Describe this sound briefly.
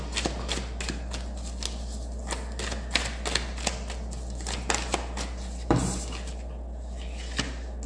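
Tarot cards being shuffled and handled: a run of irregular soft snaps and clicks.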